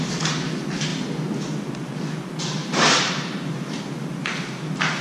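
Tools being handled and set down: scattered short knocks and rustles, the loudest about three seconds in.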